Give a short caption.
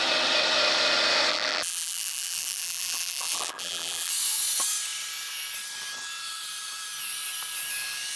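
Cordless Makita 18 V drill spinning a wire wheel brush against a freshly laid steel weld seam, cleaning the joint.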